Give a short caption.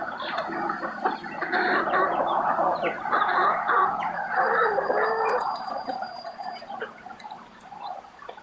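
Chickens clucking while they peck at scattered popcorn.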